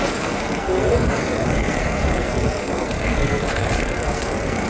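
Mountain bike rolling downhill: a steady noise of tyres on the road surface and wind on the microphone.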